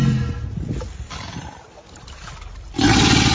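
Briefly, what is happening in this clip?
Crocodile bellowing.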